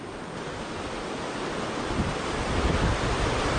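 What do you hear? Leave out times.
Water pouring over a dam's spillway gates and churning in the tailwater below.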